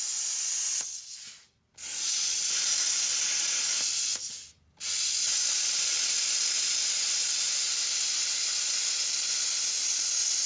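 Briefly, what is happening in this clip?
Hypertherm Powermax 45 XP plasma cutter cutting through half-inch steel plate and weld: a loud, steady hiss of the arc and air jet.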